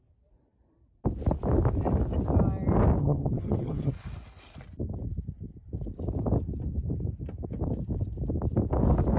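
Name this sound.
wind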